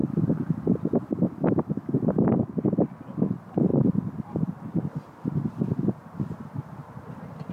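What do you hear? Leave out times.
Avro Vulcan bomber's four Rolls-Royce Olympus turbojets passing low.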